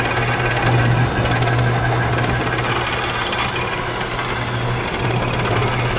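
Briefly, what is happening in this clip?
Rock trommel running: its electric gear motor hums steadily as the wire-mesh drum turns on its drive wheels and idle wheels.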